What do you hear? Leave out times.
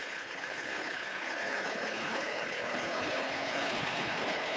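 Honda CRF250L's single-cylinder four-stroke engine running under way, its revs rising and falling several times with the throttle, over a steady rush of wind and tyre noise.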